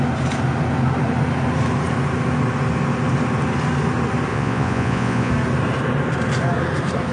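Tracked excavator's diesel engine running steadily close by, with a few short knocks near the end.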